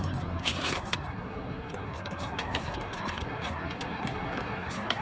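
Car keys jangling and clicking in the ignition as the key is turned over and over, in a car that will not start.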